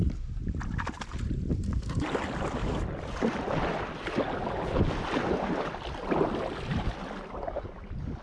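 Kayak paddle strokes splashing and pulling through the water, the blades dipping about every one and a half seconds from about two seconds in, with wind rumbling on the microphone.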